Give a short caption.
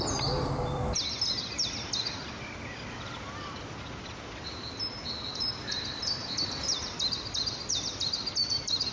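Birds calling: repeated high chirps and short falling trills over a low outdoor rumble.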